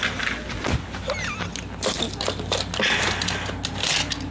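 Handling noise: scattered light clicks and knocks of plastic toy trains and track being moved about on carpet, over a faint low steady hum.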